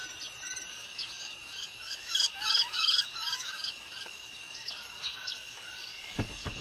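Small birds chirping over a steady high insect drone. A quick run of rapid chirps comes about two seconds in and is the loudest part.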